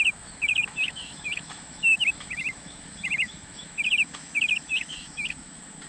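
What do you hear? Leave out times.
American robin nestlings begging for food.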